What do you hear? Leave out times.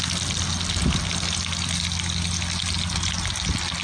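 Oil sizzling and crackling in a small camping pot of frying egg and sliced cheese sausage on a portable butane gas stove, a dense run of fine crackles over a steady low hum.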